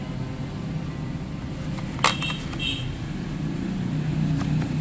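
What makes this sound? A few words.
engine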